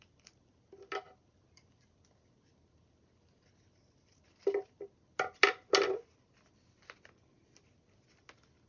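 Scissors cutting a strip of masking tape: a short snip about a second in, then a cluster of quick, sharp snips and tape crackles around five to six seconds in, followed by a few faint light clicks.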